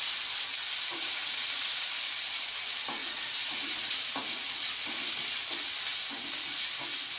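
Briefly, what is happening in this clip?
Chopped onions sizzling steadily in hot oil in a non-stick kadai, with soft, irregular scrapes of a spatula stirring them; they are being sautéed until they turn brown.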